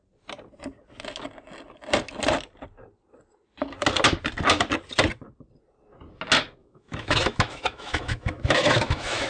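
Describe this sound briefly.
Pen-style hobby knife cutting and scraping at packing tape inside a cardboard box, with irregular clicks, scrapes and crinkles.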